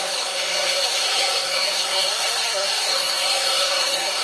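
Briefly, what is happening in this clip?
Homemade CNC milling machine running a cut: the spindle motor's steady whine, with the stepper motors' tones shifting as the axes change direction, while the bit grinds grooves into a fibreboard sheet.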